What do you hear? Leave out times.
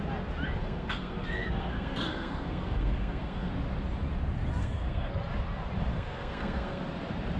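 Wind buffeting the camera's microphone as a low, uneven rumble outdoors, with faint voices in the background.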